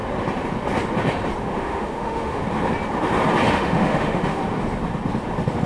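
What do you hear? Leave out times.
Onboard running noise of an LHB passenger coach at speed.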